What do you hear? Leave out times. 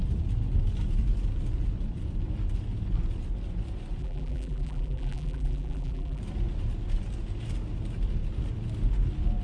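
Road and tyre noise of an MG ZS EV electric car driving on a wet road, heard from inside the cabin: a steady low rumble with a fainter hiss, no engine sound.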